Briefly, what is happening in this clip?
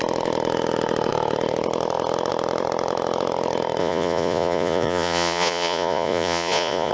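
Gas chainsaw cutting through a felled tree trunk.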